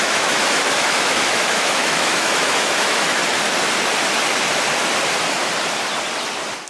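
Steady rushing of a fast mountain river, an even whoosh that cuts off suddenly about six and a half seconds in, leaving only faint outdoor hiss.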